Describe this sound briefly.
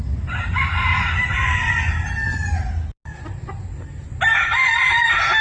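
Several gamefowl roosters crowing, one crow after another.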